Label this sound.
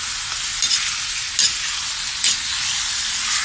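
frying pork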